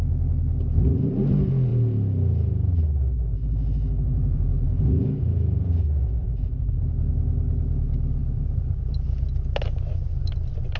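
Subaru Impreza WRX's turbocharged EJ20 flat-four, with unequal-length headers and an aftermarket BE FREE muffler, heard from inside the cabin. It is revved twice in neutral, each rev rising and falling back, then settles into a steady idle with the uneven boxer rumble, and fades out near the end.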